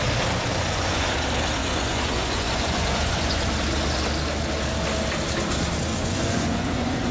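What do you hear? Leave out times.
Engine of a ride-on miniature park locomotive running steadily as the train travels along the track, a continuous low rumble with no pauses.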